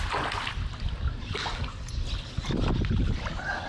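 Water splashing and trickling beside a small fishing boat, with scattered knocks and clicks of handling. The loudest part is a cluster of thuds about three seconds in.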